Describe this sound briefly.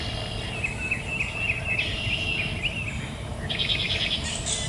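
Wild songbirds chirping and trilling over and over, a busy mix of short calls, above a steady low hum.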